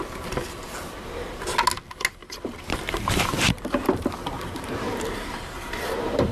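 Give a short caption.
Rummaging through boxes and clutter on a workbench: irregular clattering, knocks and rustling as tools and parts are shifted about.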